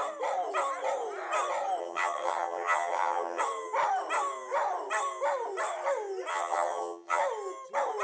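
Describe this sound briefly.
Two dogs, a tan pit bull-type dog and a black-and-white dog, howling together. One long, low howl slowly slides down in pitch while the other dog's many short, falling howls and yips come over it again and again.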